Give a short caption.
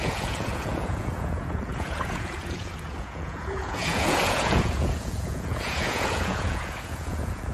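Small waves washing up and drawing back over a shallow pebble shore.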